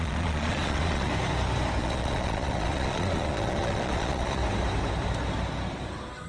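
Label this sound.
truck engine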